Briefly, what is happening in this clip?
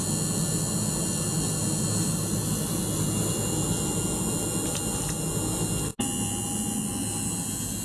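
Small ultrasonic cleaner running with its water circulated by a small pump: a steady high hiss with several constant high tones over a low hum.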